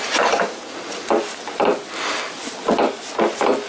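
Irregular light metallic clicks and knocks, about eight in four seconds, as a steel nut and washer are turned onto the threaded end of a lathe spindle.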